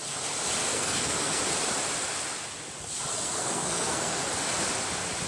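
Small waves breaking and washing up a sandy beach, the surf swelling twice. Wind rumbles on the microphone toward the end.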